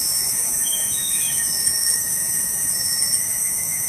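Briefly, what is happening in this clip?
Steady high-pitched chorus of forest insects.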